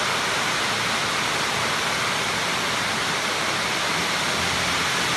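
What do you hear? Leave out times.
Steady, loud rushing noise without pauses.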